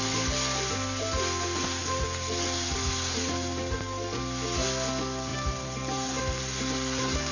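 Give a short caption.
Chopped tomatoes frying in hot oil in a nonstick pan, sizzling loudly from the moment they go in, while a wooden spatula stirs them.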